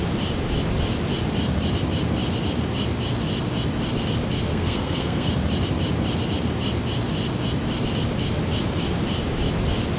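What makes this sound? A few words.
cricket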